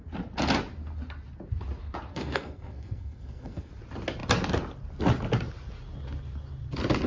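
Rustling of clothes and shopping-bag packaging being handled, in several short bursts.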